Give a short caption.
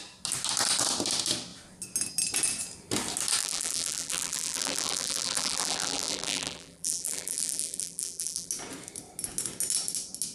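Long fingernails tapping and scratching fast on Christmas decorations, among them a white candlestick, in quick runs of clicks broken by several brief pauses.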